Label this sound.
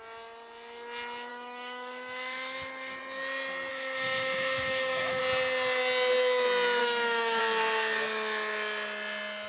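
model aircraft engine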